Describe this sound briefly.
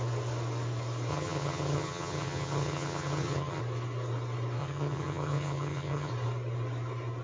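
TCL TWF75-P60 direct-drive inverter front-load washing machine running, its drum turning the laundry with a steady low hum.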